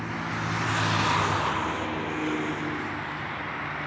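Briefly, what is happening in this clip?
Highway traffic passing one vehicle after another: tyre and engine noise swells and fades several times, with the low engine note of heavy diesel trucks or buses under some passes.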